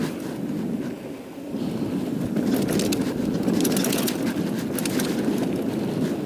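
Mountain bike rolling fast down a dirt singletrack: a steady tyre-and-wind rumble that gets louder about a second in, with a burst of sharp clicks and rattles from the bike and loose stones in the middle.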